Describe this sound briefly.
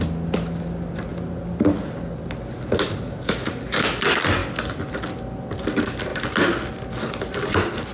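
A cardboard mail box being opened and its packaging handled: scattered light taps and clicks.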